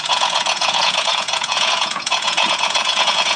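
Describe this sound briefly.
Chain hoist being worked to lift a Yanmar marine diesel so its broken engine mounts can be replaced.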